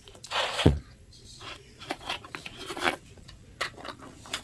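Small handling sounds of nail-polish bottles and a brush on a tabletop: a short scrape ending in a knock about half a second in, then a run of light clicks and scrapes.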